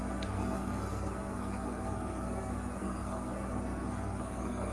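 Steady low hum with a faint hiss of background noise, unchanging throughout.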